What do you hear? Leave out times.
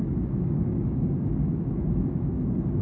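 Boeing 737-800 cabin noise in flight: the steady, low rushing rumble of engines and airflow heard inside the fuselage from a window seat.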